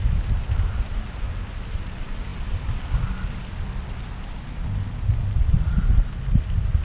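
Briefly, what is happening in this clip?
Wind buffeting the microphone in uneven low rumbles over a steady hiss.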